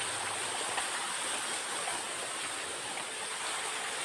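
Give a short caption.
A steady rush of running water, with faint voices now and then.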